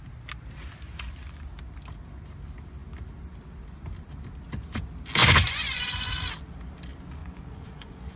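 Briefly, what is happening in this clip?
Plastic steering-column parts and wiring connectors being handled, with scattered light clicks and knocks.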